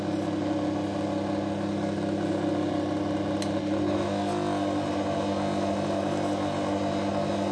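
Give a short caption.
Electric kitchen mixer motor running steadily at low speed, whisking egg whites into meringue as sugar is added.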